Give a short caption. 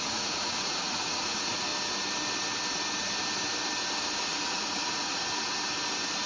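HSD router spindle on a CNC router cutting through 5 mm aluminium composite panel (aluminium–polyethylene–aluminium): a steady, loud high-pitched whine over dense cutting noise.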